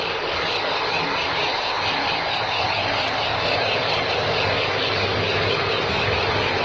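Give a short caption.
Loud, steady wash of noise with a jet-like character, and a slow sweep that dips in pitch and rises again.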